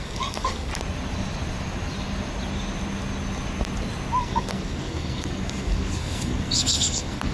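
Outdoor ambience: a steady low rumble with several sharp clicks, and two pairs of short, faint chirps, one about half a second in and one about four seconds in.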